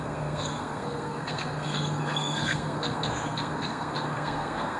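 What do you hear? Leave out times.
Birds calling, a scatter of short high calls, over the steady rush of a flowing river.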